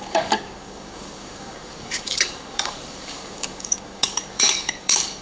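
A bowl clinking and knocking against a blender jar as chopped onion is tipped in. There are two knocks about half a second in, then a quick run of sharper clinks near the end.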